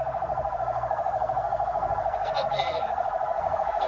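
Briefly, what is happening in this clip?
Fire engine's siren sounding in a fast warble held at one pitch, heard from inside the cab over the engine running.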